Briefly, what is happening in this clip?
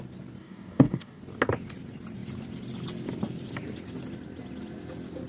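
Close-up eating sounds: noodles slurped and chewed, with scattered sharp clicks and taps of metal forks.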